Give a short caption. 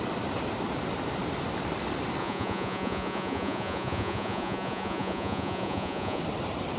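Fast, muddy river water rushing over rocks in rapids: a steady, unbroken roar of moving water.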